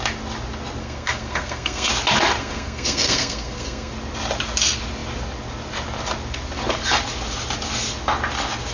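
Fabric pieces being handled and fastened with small plastic sewing clips: scattered light clicks and rustles, the sharpest click about four and a half seconds in, over a low steady hum.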